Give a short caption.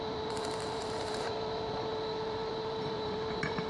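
Stick (arc) welding.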